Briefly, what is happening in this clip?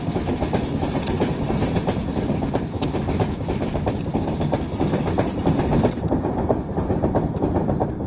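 Freight train of open-top bogie wagons passing close by: a steady loud rumble of steel wheels on the rails, with a fast, continuous clatter of the wheel sets.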